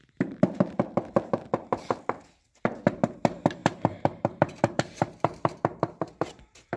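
Rapid knocking of a wooden tool handle on ceramic wall tiles, tapping them into the wet cement mortar to bed and level them. About six hollow, ringing knocks half a second in two long runs, with a short break about two and a half seconds in, then a few slower knocks near the end.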